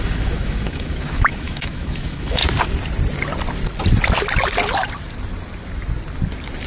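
Shallow seawater sloshing and lapping over a reef flat, under a low rumble of wind on the microphone. A few sharp clicks come from a spinning reel being handled during the retrieve, and a flurry of splashy sounds comes about three and a half to four and a half seconds in.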